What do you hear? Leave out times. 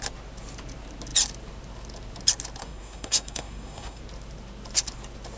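About eight small, irregular clicks and taps as a cordless screwdriver's bit and the small 2 BA screws on the lathe's chuck are worked, over a low steady hum.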